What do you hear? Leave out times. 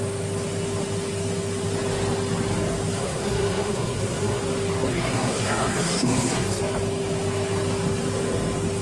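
Cylinder vacuum cleaner running steadily with a constant motor hum as its floor head is pushed over carpet and a rug, with a few short knocks along the way.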